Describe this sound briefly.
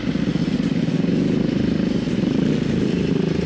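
Bajaj Pulsar NS200 motorcycle's single-cylinder engine running steadily at low speed, with a loud exhaust note.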